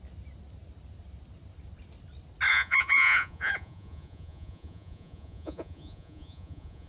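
A red junglefowl rooster crows once about two and a half seconds in: a short crow of about a second, broken into several parts.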